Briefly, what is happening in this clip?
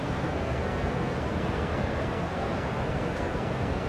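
Steady city ambience: an even, unbroken wash of traffic noise with no distinct sounds standing out.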